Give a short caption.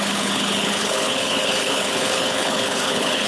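A 16mm film's soundtrack played through the Bell & Howell 8D 655 projector's amplifier, with the projector's mechanism running steadily underneath. On the soundtrack a small model-airplane engine whines.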